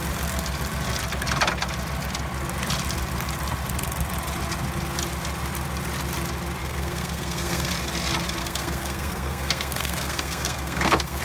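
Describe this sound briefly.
Tractor engine running steadily under load while driving a rear-mounted PTO rotary slasher mower through grass and weeds, the blades' chopping as a continuous rough noise.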